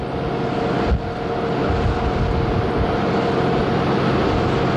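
A boat's motor drones steadily, with two steady tones over a low hum, under a constant rush of wind noise on the microphone. There is a brief knock about a second in.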